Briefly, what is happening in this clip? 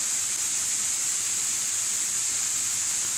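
A high-capacity wheat cleaning machine running, with a steady high hiss that holds without change.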